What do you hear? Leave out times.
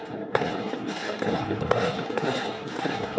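Aerial fireworks going off in a dense, continuous barrage of bangs and crackling.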